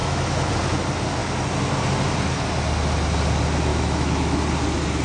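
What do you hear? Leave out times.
1979 Chevrolet Corvette's small-block V8 idling steadily.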